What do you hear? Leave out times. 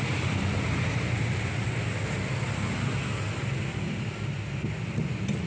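A steady low mechanical rumble, like a running engine.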